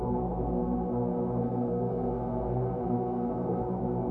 Soundscapes > Other
Dark Tense Ambient Soundscape
A dark and tense ambient soundscape featuring eerie textures and mystical tones. Perfect for thrillers, fantasy scenes, and mysterious cinematic moments.
ambient, atmosphere, background, cinematic, dark, dramatic, eerie, fantasy, film, game, haunting, horror, moody, mysterious, mystical, soundscape, supernatural, suspense, tense, thriller